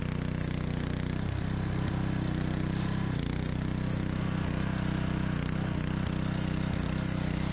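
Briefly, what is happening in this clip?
Earthquake Victory rear-tine tiller's Kohler engine running steadily under load as its tines churn garden soil.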